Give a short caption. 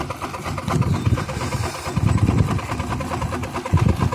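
Scale-model steam traction engine running, with a fast, even beat of exhaust chuffs and mechanical clatter.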